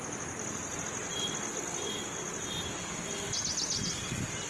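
Outdoor ambience: crickets trilling steadily and high over a broad, even hiss of open-air background noise. A short run of high bird chirps comes about three and a half seconds in, followed by a few soft low bumps.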